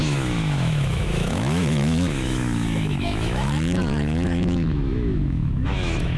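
Youth racing quad's engine being ridden on a motocross track, revving up and falling back several times as the rider works the throttle.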